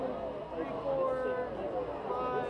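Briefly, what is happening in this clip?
3 lb combat robots, a drum spinner and a vertical-blade spinner, hitting each other in the arena with sharp clattering impacts.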